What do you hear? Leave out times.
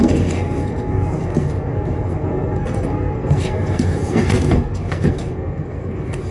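A statue's packaging being opened by hand: rustling and scraping with a few sharp knocks and clicks.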